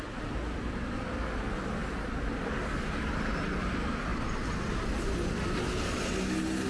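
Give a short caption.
Road traffic on a multi-lane city avenue: a steady wash of car engines and tyres.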